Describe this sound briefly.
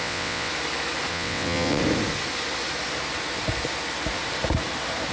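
Steady hiss of an open audio channel.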